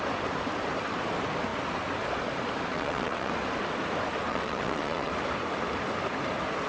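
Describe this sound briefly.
Shallow river rapids running over boulders: a steady, loud rush of fast water.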